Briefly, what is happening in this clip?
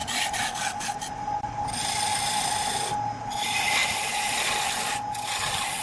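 Turning tool cutting a spinning wood blank on a lathe: a rough scraping, shaving noise that breaks off and resumes many times, over a steady whine from the running lathe.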